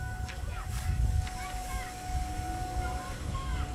Late summer, 10:00 A.M. on the first Wednesday of the month. Slowly walking past St. Benedict's Elementary between 2nd and 4th. Kids playing as the last tornado siren test of the season goes off at 00:47. as the siren begins, a big empty-sounding truck or school bus goes by. At one point a kid yells tornado. Kids scream. At 02:51 as the siren makes a particularly loud sweep a teacher blows a whistle. Probably means recess is over. My long fiberglass NFB white cane hits various things, the sidewalk, a chain-link fence, light posts, leaves, and the curb at the beginning when I walk on soft ground between 2nd and 3rd where there is no sidewalk. Other traffic along brick streets can be occasionally heard. My mic jostles a bit when I quickly cross 3rd. I end the file a bit before I cross 4th. Recorded with Zoom IQ7 with IPhone SE2020 & Voice Memos, then edited from larger MP4 with Goldwave on the PC.